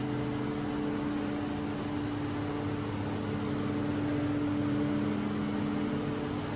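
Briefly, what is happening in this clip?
CAT 299D2 compact track loader's diesel engine idling steadily, a constant hum with a low drone under a hiss.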